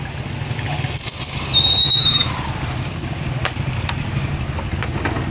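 Small motorcycle engine idling with a steady low rumble, with a brief high squeal about one and a half seconds in and a few sharp clicks near the middle.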